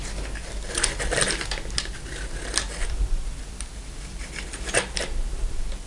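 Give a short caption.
Light clicks and small rattles of hands adjusting the handlebar and stem of a Baolida 20-inch folding bicycle.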